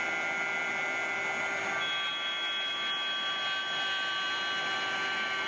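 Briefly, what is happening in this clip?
CNC router spindle running with its bit cutting a pocket in a wooden board: a steady whine of several tones over cutting noise.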